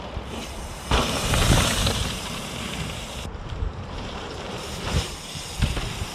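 Wind buffeting an outdoor microphone, rising to a louder gust about a second in, with a few low thumps near the end.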